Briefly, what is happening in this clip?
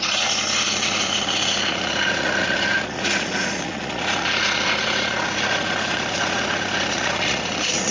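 Massey Ferguson sub-compact tractor's diesel engine running steadily while its backhoe digs, with irregular clanks and scraping of the bucket in dirt and stones, and now and then a brief whine.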